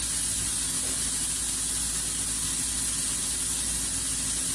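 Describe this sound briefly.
Steady hiss with a faint low hum, unchanging throughout: background noise of the workshop and recording.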